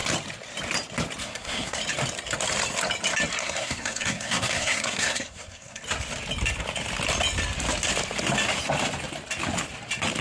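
Steel plate armor clanking and scraping as armored fighters grapple, with repeated sharp metal knocks of plate against plate. It goes briefly quieter about five and a half seconds in.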